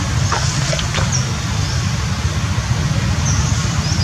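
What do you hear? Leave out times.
Outdoor background of a steady low rumble.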